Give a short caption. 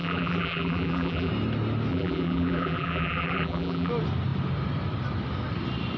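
A crane's engine running steadily close by as a loud, even mechanical noise with a low hum.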